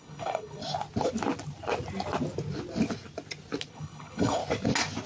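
Close-miked chewing and crunching of clay chunks in the mouth: irregular crunches and mouth clicks, with the loudest crunch about four and a half seconds in.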